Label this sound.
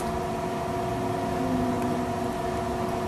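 hum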